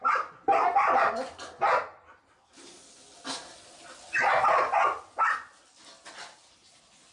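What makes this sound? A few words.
dog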